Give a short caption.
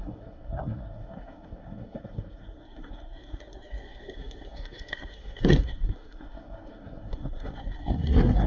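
Muffled water sloshing and gurgling.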